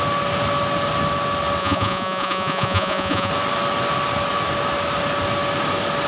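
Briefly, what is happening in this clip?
Steady loud roar of steam escaping from the power plant's exploded boiler.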